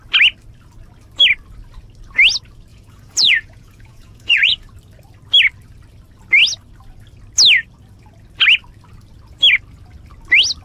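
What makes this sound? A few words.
cardinal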